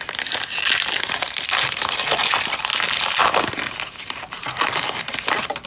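Foil wrapper of a trading-card pack being torn open and crinkled by hand, crackling loudest about a second in and again past the three-second mark.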